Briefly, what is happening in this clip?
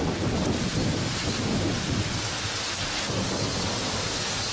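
Thunderstorm: rolling thunder fades away over falling rain.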